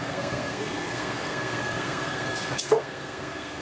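Dough being kneaded by hand in a steel bowl over a steady hum, with one sharp knock just under three seconds in.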